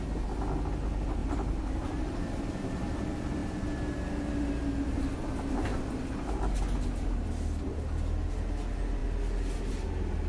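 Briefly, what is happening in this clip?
Scania L113CRL single-decker bus heard from inside the passenger saloon: its rear-mounted 11-litre six-cylinder diesel runs under a steady low rumble, with engine and driveline whines rising and falling as the bus speeds up and changes gear.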